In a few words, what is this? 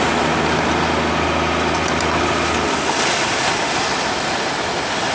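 boat engine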